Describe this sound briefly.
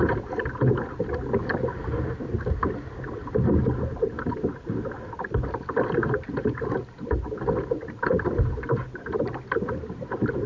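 Kayak paddling: the paddle blades dip and splash in the water in an irregular run of small splashes, with a few louder low thumps now and then.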